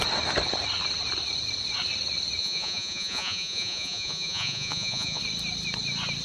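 Night insects and crickets calling steadily: a continuous high drone with a rapid, regular pulsed chirping under it. A few light knocks in the first second as rice is scooped into a bowl.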